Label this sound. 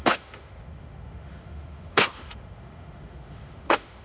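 knocking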